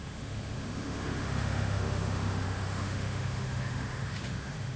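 A motor vehicle's engine running steadily with a low hum, getting louder over the first two seconds and then holding.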